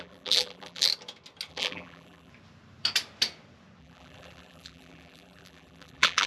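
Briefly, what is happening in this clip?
Irregular metallic clanks and clinks of stainless exhaust pipes, clamps and hand tools being handled and fitted. Some knocks leave a brief ringing tone.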